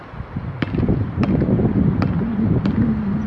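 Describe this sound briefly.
Basketball bouncing on an outdoor court.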